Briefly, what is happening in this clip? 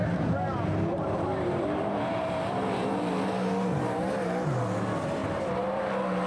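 Engines of several winged open-wheel dirt-track race cars running hard as they lap the speedway. Their pitch repeatedly rises and falls as they accelerate, pass and lift through the turns.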